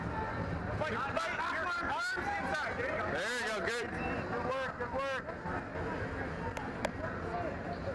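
Crowd of spectators talking and calling out, many voices overlapping, over a steady low hum, with two sharp clicks near the end.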